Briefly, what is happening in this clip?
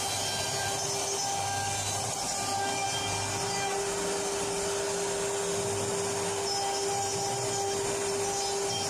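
CNC wood router running, its spindle giving a steady whine while the bit cuts grooves into a wood panel.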